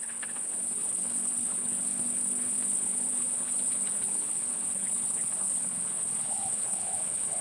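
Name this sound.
insects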